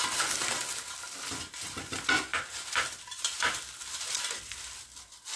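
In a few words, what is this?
food pouring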